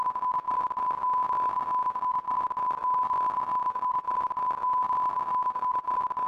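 A Vinyl Draw sound file: an AM carrier tone of about 1,000 Hz, modulated by the brightness of image pixels read in a spiral, heard as one steady tone inside a noisy buzz whose loudness flickers rapidly.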